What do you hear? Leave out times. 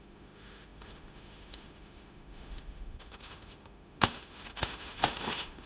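Dry pineapple leaves rustling and crackling as the plants are handled.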